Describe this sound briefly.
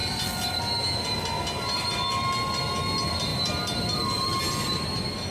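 Open-top freight cars rolling slowly while being shoved, their steel wheels squealing in thin, steady high tones over a low rumble.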